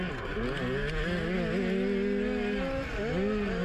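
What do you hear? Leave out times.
A 200cc single-cylinder four-stroke kart engine running at racing speed. Its revs drop and climb back up several times as the throttle is lifted and reapplied through the corners.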